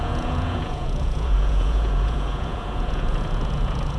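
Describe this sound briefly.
Car cabin driving noise picked up by a dashcam: a steady low engine and road rumble.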